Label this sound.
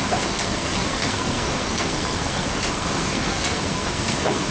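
clay sculpting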